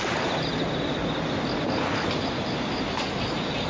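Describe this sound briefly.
Insects chirring steadily in the grass, a high, finely pulsing trill, with scattered light ticks.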